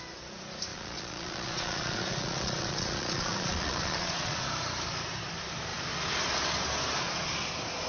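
Road traffic noise swelling and easing off twice, with a few light metal clicks from a wrench on the motorcycle's oil filler cap near the start.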